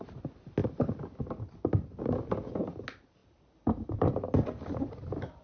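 A hand rummaging through small fidget toys in a plastic bin: irregular tapping, knocking and clattering, stopping briefly a little past the middle.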